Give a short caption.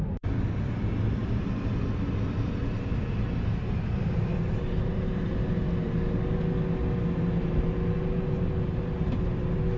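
Farm tractor's engine running steadily under load, heard from inside its cab as a continuous drone with a few steady tones.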